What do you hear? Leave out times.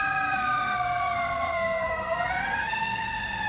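Fire truck siren, its pitch repeatedly swept up quickly and let fall slowly, with several blasts of the truck's air horn mixed in.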